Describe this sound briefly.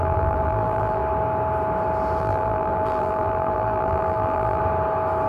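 Steady machine hum holding a few fixed tones over a low rumble, with a few faint ticks.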